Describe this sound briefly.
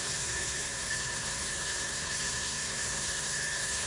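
Gravity-feed airbrush spraying primer in light, speckled coats.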